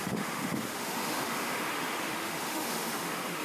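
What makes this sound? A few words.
car horn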